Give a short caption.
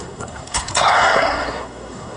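Spoon and chopsticks clinking against ceramic side dishes and an earthenware pot as a man eats.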